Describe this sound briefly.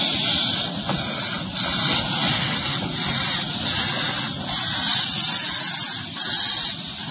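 A small narrow-gauge steam locomotive hissing steam steadily.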